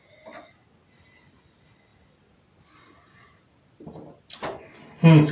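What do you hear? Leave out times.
A man drinking from a glass.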